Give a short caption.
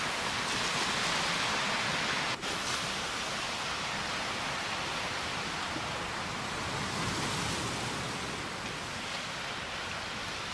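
Sea surf.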